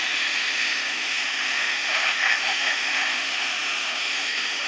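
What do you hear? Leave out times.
Airbrush spraying black primer onto a plastic test piece: a steady, even hiss of air and atomised paint from the nozzle.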